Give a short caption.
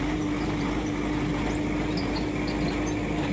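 Preet 6049 tractor engine running steadily under load as it drives a Massey Ferguson 1840 small square baler picking up straw, a constant hum with light ticking from the baler's works.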